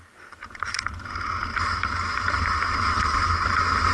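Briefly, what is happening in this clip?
Mountain bike ridden along a rough dirt track: a steady rush of wind and tyre noise over a low rumble, broken by frequent sharp clicks and rattles as the bike jolts over stones.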